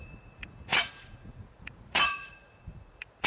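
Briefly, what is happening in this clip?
Suppressed .22 LR shots from a Taurus TX22 compact pistol fitted with a 3D-printed plastic suppressor.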